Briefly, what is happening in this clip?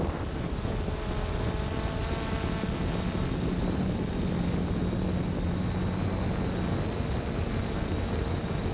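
3DR Solo quadcopter's motors and propellers humming steadily, the pitch shifting now and then as the motors change speed, over a loud rushing of wind on the microphone.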